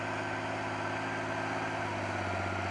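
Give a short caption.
A John Deere 8200 tractor's six-cylinder diesel engine is running while the tractor works with a plough. The engine note shifts several times and grows louder as the tractor comes closer.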